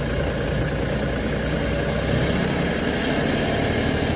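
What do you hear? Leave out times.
Branson tractor's diesel engine running with the exhaust-manifold plug removed, which bypasses its clogged DPF filter.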